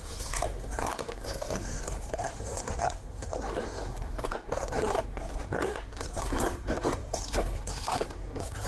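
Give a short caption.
Hard ice being bitten and chewed close to the microphone.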